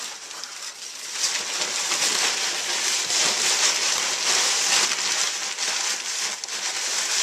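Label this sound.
paper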